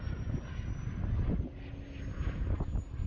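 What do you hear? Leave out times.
A model jet turbine engine whining, its high pitch climbing slowly and steadily as it spools up, over a loud low rumble.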